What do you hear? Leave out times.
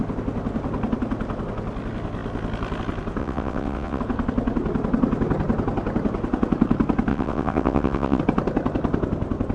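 UH-1 'Huey' helicopter running, its two-bladed main rotor beating in rapid, even pulses over a steady low engine drone.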